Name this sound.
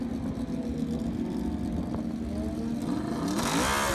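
motorcycle engine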